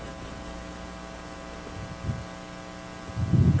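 Low, steady electrical mains hum from the recording or sound system, with a soft knock about two seconds in. A man's voice calls out near the end.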